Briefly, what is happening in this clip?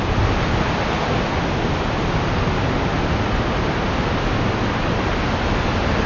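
Wind buffeting the microphone with a steady rushing of water spilling down the concrete face of a dam.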